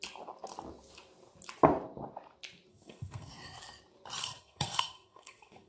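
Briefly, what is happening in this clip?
A metal fork and spoon clinking and scraping against a plate while twirling and scooping spaghetti, with chewing in between.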